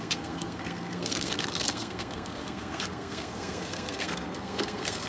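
Close-up eating sounds: chewing and crunching into crispy Nashville-style fried chicken sandwiches, with the paper wrappers crinkling, as a scatter of small irregular crackles and clicks.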